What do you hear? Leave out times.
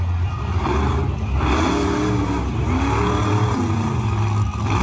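Monster truck engine revving hard over and over, its pitch climbing and falling many times in quick succession.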